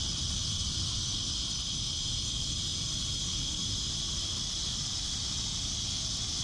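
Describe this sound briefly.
Power saw cutting through a concrete paving block, the motor's pitch wavering under load.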